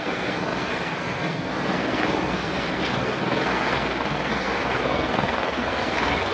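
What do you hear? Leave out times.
A steady, loud engine drone.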